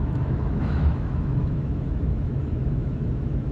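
School bus engine idling, a steady low rumble heard inside the cab, with a faint click about a third of a second in.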